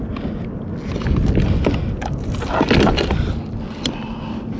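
Scattered knocks and scuffs from handling fishing line, gear and a freshly landed yellowfin tuna on a plastic kayak, over a steady low rumble, with a louder bump about two and a half seconds in.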